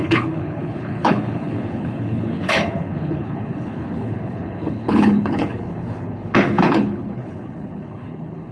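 A semi tractor's diesel engine idling, with about six knocks and clanks of boots and hands on the metal deck plates and steps behind the cab. The loudest clanks come about four and a half and six and a half seconds in.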